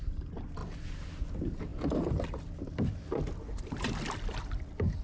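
Irregular knocks, clunks and splashes on and beside a plastic fishing kayak as a hooked halibut is handled at its side. A sharp knock about five seconds in is the loudest.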